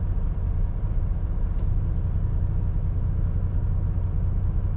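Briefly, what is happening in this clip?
Mercedes-Benz Atego truck's diesel engine running with road noise, heard from inside the cab while driving.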